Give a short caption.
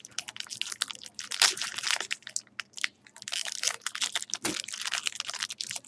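Foil wrapper of a hockey card bonus pack crinkling and crackling as it is opened and crumpled, in several spells of rustling.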